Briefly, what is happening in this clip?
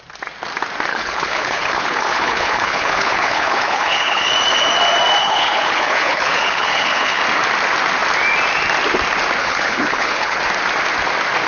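Concert audience applauding.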